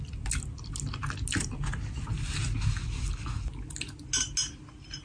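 Close-miked mouth sounds of someone eating sweet Filipino-style spaghetti: wet chewing and small irregular smacks. Near the end comes a short cluster of sharper sounds as she sips apple juice through a straw.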